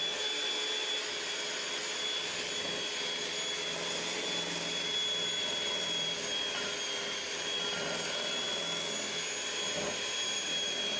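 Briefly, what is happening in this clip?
Electric mixer running steadily as it beats cake batter, a constant motor whine over a rushing noise.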